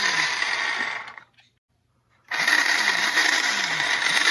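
Brushless motor of a Traxxas Stampede 4x4 VXL running in repeated spurts, each spinning down in a falling whir over a steady high whine, breaking off for about a second midway. It is the motor's stutter (cogging) caused by a loose bullet connector on one of the ESC-to-motor wires.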